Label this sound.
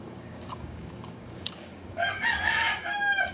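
rooster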